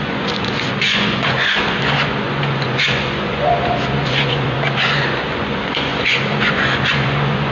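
Hand work against a rough concrete surface: short scraping and rubbing strokes at uneven intervals, with a steady low hum underneath.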